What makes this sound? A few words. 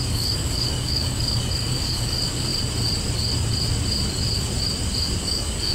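cricket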